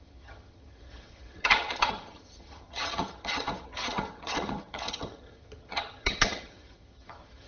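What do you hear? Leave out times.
Hand ratchet and socket working a motorcycle's front axle nut.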